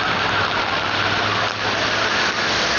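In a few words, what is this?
rain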